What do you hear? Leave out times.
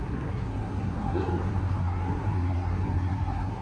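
Interior running noise of a moving Kinkisharyo P3010 light rail car: a steady low rumble of wheels on rail.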